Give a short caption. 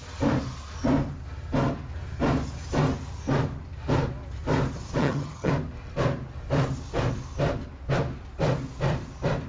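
Exhaust chuffs of Laona & Northern No. 4, a 1916 Vulcan 2-6-2 Prairie-type steam locomotive, pulling away: the beats start slow and quicken steadily as it picks up speed, fading as it moves off down the track, with steam hiss under each beat.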